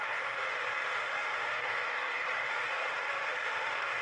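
Milling machine spindle running steadily while a small drill bit bores into steel knife blade stock: an even whir with a low steady hum under it.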